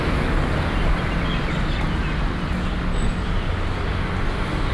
Walking on the road, Traffic sound, The town, Bird calls
Hsinchu County, Taiwan, 17 January, 11:52